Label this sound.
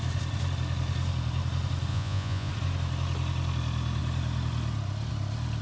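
motorcycle engine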